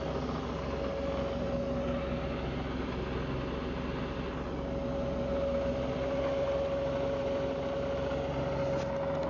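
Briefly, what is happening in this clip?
Bridgeport Series I milling machine running, its 2 hp three-phase motor and spindle drive giving a steady whine over a low hum.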